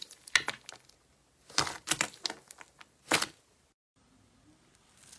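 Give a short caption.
Hands squeezing and poking thick slime, giving rapid, uneven clicks and pops as air pockets burst.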